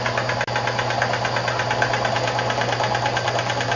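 Small homemade Stirling engine with copper end caps and a wooden crankshaft, running fast on a hot plate at about 600 rpm: a faint, quick, even clatter of its moving parts over a steady low hum.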